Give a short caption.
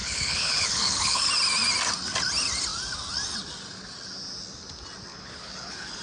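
Electric RC trophy truck driving.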